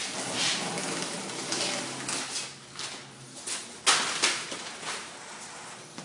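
Masking paper and tape being peeled off a car's painted hood, rustling and crinkling, with a sharp tearing rip about three and a half seconds in.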